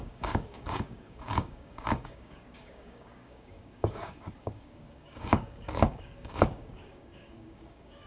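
Meat cleaver chopping pork, garlic and onion on a wooden cutting board, each stroke a sharp knock. The strokes come unevenly, pause for a moment a little under halfway, then stop about seven seconds in.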